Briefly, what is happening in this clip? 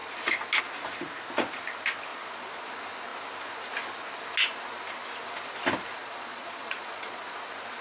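Plastic clips and housing of a COM2003 steering column switch module clicking and clacking as it is prised apart by hand. About fifteen scattered, sharp clicks.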